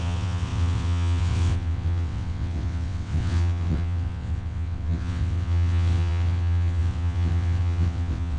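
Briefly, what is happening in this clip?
Motorcycle trike's engine running under way, its low drone stepping up and down in pitch several times with throttle and gear changes.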